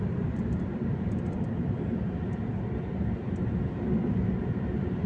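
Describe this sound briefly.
Steady low rumble of tyre and engine noise heard inside a car cruising on a highway.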